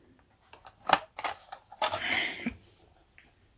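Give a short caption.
Handling sounds as a model train and its packaging are moved about.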